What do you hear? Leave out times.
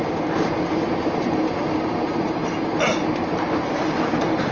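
A passenger train running at speed, heard from inside the carriage: a steady rumble and hiss.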